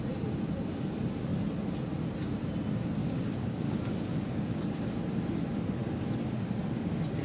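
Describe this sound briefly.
Steady low hum of an Airbus A320's empty cabin with its air-conditioning running, with faint voices and a few light clicks in the background.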